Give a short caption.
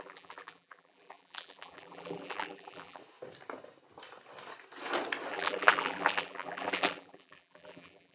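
Plastic vapour barrier sheeting rustling and crinkling as it is handled and pressed against the roof framing.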